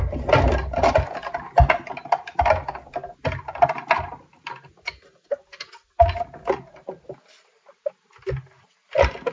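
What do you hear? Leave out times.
Hard plastic top cover of a Goal Zero Yeti 150 power station being fitted back onto its case.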